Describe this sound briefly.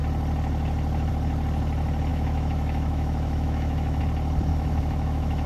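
John Deere 1025R compact tractor's three-cylinder diesel engine idling steadily.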